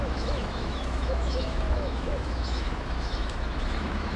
Soundscapes > Nature
Calm subberbs, Poland. Zoom H5 Studio doesn't have dedicated windscreen yet so it's not the best recording but it has some good moments. You can find some airplane here (#3:30) or fast motorbike in distant (from #12:55 to #14:32)